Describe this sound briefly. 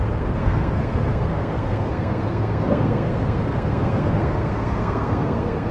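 Wind rumbling on the microphone over a steady low hum.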